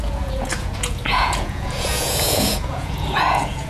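Close-miked mukbang eating sounds: wet mouth noises from chewing mutton and dhido eaten by hand. A noisy breath about two seconds in lasts under a second.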